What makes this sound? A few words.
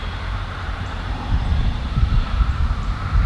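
diesel locomotive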